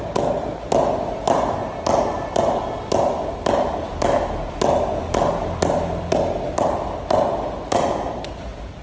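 A red leather cricket ball bounced repeatedly on the face of a wooden cricket bat: a sharp tap with a short ringing tone, about two a second and evenly paced, stopping near the end.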